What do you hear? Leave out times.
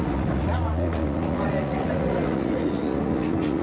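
Running noise of a moving diesel-hauled passenger train heard from inside a carriage: a steady rumble and wheel noise on the track.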